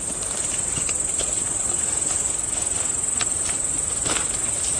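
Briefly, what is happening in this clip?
Steady, high-pitched chirring of insects in tall grass.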